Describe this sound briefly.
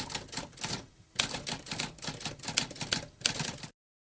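Typewriter keys being typed in a rapid run of sharp clacks.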